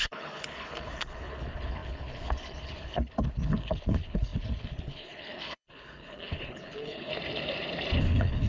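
Swimming-pool water heard through an underwater camera: a muffled low rumble of moving water, with a cluster of sharp knocks about three to four seconds in and a louder low surge of water about seven and a half seconds in.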